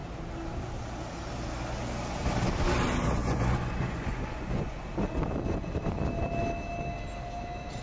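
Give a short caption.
Hong Kong double-decker electric tram passing close on a curved track.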